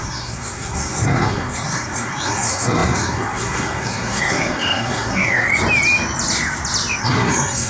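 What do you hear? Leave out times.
Birds chirping continuously in high, busy calls.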